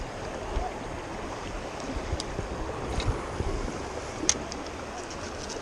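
Shallow river water rushing and lapping around a wading angler, with irregular low thumps and a few light clicks about two and a half and four and a half seconds in.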